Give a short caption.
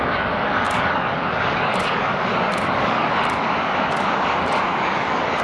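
Boeing 737 airliner's jet engines on final approach and flare to landing: a steady, continuous rushing jet noise with a faint whine through it.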